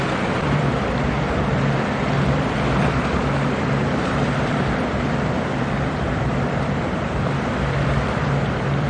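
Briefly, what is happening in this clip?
A 21 m coast guard survey boat under way: a steady engine hum beneath a constant wash of water and wind noise.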